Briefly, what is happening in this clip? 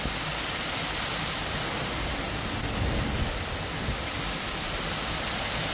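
Heavy rain falling steadily on the leaves of a large tree.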